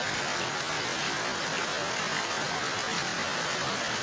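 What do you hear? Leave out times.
Heavy rain falling steadily onto standing water and broad wet leaves: an even, unbroken hiss with faint scattered drop ticks.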